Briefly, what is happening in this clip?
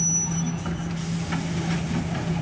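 ER2R electric multiple unit pulling into the platform and coming to a stop.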